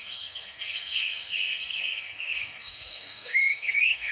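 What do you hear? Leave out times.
Nature-sounds background of many birds chirping and singing, with rapid high buzzy trills from birds or insects mixed in throughout.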